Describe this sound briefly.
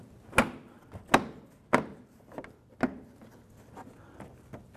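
Plastic grille on a Toyota Camry snapping into the front bumper as it is pushed into place.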